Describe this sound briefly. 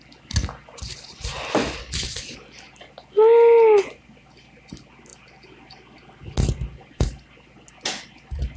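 Scattered sharp clicks and taps of copper wire being snipped with wire cutters and handled on a tabletop.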